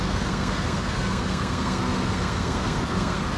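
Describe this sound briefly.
A John Deere combine harvester and tractor running steadily, as engine and machinery noise.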